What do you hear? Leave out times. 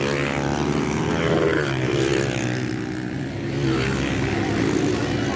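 Several pit bikes' small single-cylinder engines revving and buzzing together, their pitch rising and falling as the riders work the throttles.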